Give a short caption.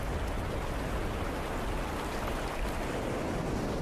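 Steady rush of surf washing onto a sandy beach, mixed with a fluttering low rumble of wind on the microphone.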